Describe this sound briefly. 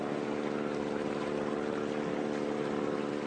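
A small fishing boat's motor running at a steady speed as the boat moves along, with the rush of water and wind. The engine holds one constant pitch throughout.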